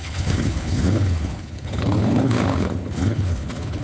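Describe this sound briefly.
Motorcycle engines running and revving.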